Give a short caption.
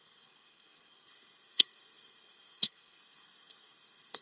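Six short, sharp computer mouse clicks at uneven intervals, the fifth one faint, over a quiet background hiss.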